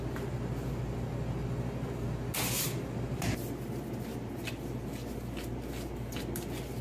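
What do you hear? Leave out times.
Pizza dough being cut and hand-balled on a marble bench: scattered soft taps and clicks of handling.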